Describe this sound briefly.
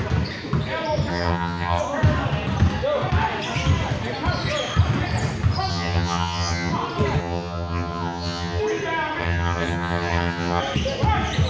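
A basketball bouncing on an indoor court floor during game play, a busy run of thuds, with players' and spectators' voices throughout in a large gym hall.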